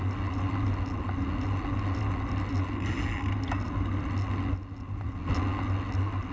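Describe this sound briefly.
Steady wind rush on the microphone of a camera mounted on a road racing bike at race speed, with a few brief lulls.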